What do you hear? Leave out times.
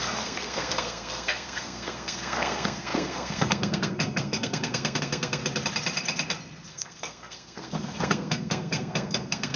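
Excavator-mounted hydraulic breaker hammering the reinforced concrete of a bridge deck, a rapid even pounding.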